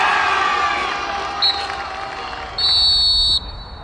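Soccer players shouting in celebration just after a goal. About one and a half seconds in, a referee's whistle gives a short peep, then near the end one steady blast of under a second.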